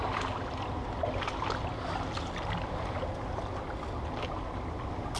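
Shallow river water running steadily over stones, with a few scattered small knocks and taps.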